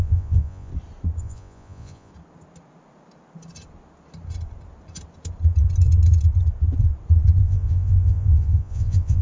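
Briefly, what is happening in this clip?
Small metal clicks and clinks from a Holley four-barrel carburettor being taken apart by hand and with a screwdriver.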